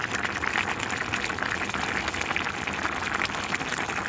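Pan of tesmo meat with onion, tomato and peppers cooking in its own juices, bubbling steadily with a dense crackle.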